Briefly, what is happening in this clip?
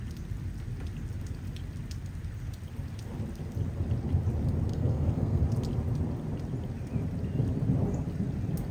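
Steady rain with thunder rolling.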